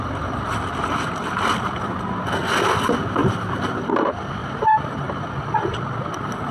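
Clear plastic packaging crinkling and rustling, with a few handling knocks, as a plastic ride-on swing car is pulled out of its wrap and set upright. There is a brief squeak about five seconds in.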